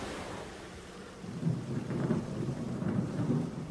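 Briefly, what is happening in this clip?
Thunderstorm: a steady hiss of rain.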